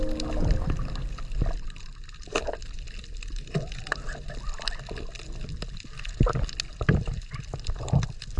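Underwater sound through a submerged camera: a low rush of moving water with scattered, irregular sharp clicks and crackles.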